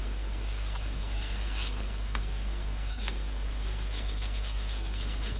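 Sharpie felt-tip marker scratching on paper as eyes are drawn: several short strokes, then a longer run of strokes near the end.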